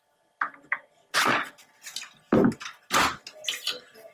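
Plastic clicks and knocks as the snapped-on plastic back cover is worked loose and pulled off a 2018 Ford F-150 grille: a handful of sharp knocks, the three loudest about a second apart.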